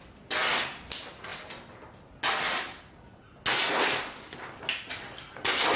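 A sharp kitchen knife slicing down through a hand-held sheet of paper four times. Each cut is a short, crisp rasp that starts suddenly. The blade goes through cleanly, a sign of a very sharp edge.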